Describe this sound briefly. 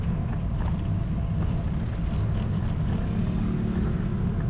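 Street traffic and road noise heard from a moving bicycle: a steady low rumble with cars passing, and a few sharp clicks.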